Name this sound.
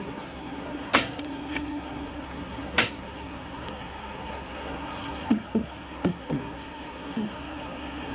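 equipment handling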